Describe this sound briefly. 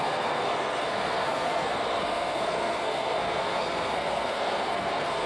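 Utah Railway MK50-3 and SD50 diesel-electric locomotives, EMD 16-645F3B prime movers, running steadily as the coal train passes, with wheel-on-rail noise.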